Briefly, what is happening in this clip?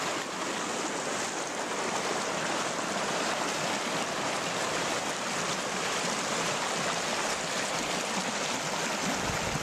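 Muddy flash-flood runoff rushing across a field and along fence lines: a steady, loud rush of flowing water.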